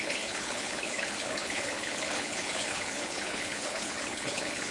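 Steady, even hiss of background room noise, with no distinct event standing out.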